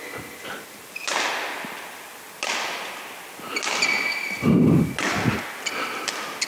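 Badminton rackets striking a shuttlecock in a rally, faint sharp hits, spaced about a second and a half apart at first and then coming quicker, with brief shoe squeaks on the court floor.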